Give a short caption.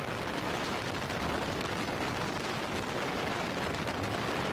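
Motorcycle riding along an open road, heard as a loud, steady rush of wind over the camera microphone with the engine buried underneath.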